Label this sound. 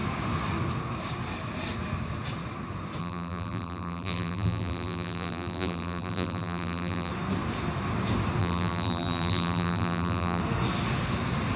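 car wash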